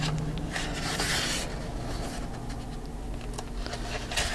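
Paper rustling and rubbing as a hand slides over and handles the pages of a large coloring book, with two soft swishes, about a second in and near the end.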